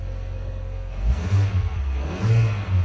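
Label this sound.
car horn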